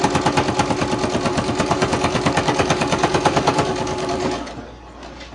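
Electric sewing machine stitching at a steady fast pace, its needle strokes ticking about ten times a second over the motor's hum, then stopping near the end.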